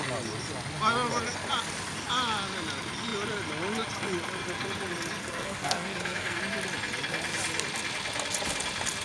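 Voices talking over a steady background hum of the car on the move.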